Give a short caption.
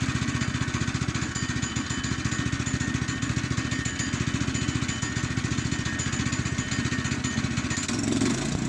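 Woodland Mills HM122 portable band sawmill running, its small gas engine and band blade going steadily.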